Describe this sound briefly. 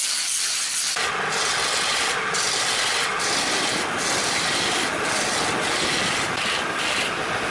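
Small handheld power sander grinding against a carved wooden vase turning on a lathe: a steady, high, hissing rasp of abrasive on wood.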